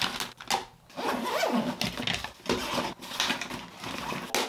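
Hand-packing sounds: a clear plastic bag and small toiletry items are handled and put into a soft fabric toiletry bag, giving rustling and irregular light knocks and clicks.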